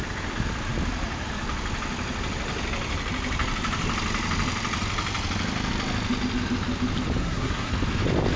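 Street traffic: a motor vehicle's engine running close by, a steady low rumble.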